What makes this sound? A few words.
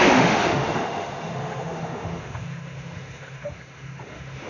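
rushing noise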